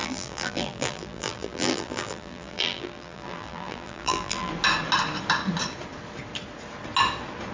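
Metal forks and spoons clinking and scraping against plates and a serving bowl while people eat. The clinks are irregular, and a few sharper strikes ring briefly with a metallic tone.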